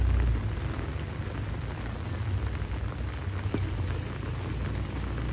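Heavy rain falling steadily, an even hiss. A low rumble underneath drops away about half a second in.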